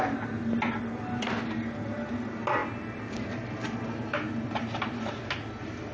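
Kitchen shears snipping through a striped bass's fins: a string of sharp, irregular clicks, the loudest about two and a half seconds in.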